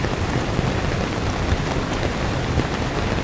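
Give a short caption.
Steady heavy rain, with scattered single drops tapping louder now and then.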